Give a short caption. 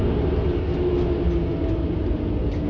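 Interior sound of a Scania N230UD OmniCity bus under way: its engine and driveline give a steady drone with a pitched tone that rises and falls as the bus pulls along, over road noise, with a few light clicks and rattles.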